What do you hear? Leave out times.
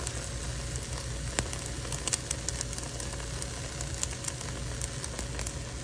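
Spinach wrap batter frying in oil in a pan.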